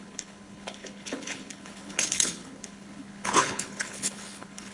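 Light, scattered clicks and rustles of film being handled and fastened onto a metal take-up reel of a Marin film projector, with the reel knocking faintly now and then.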